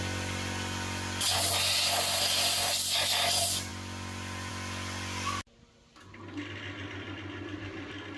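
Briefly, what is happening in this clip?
Wood lathe motor running with a steady hum while a wooden vase blank spins.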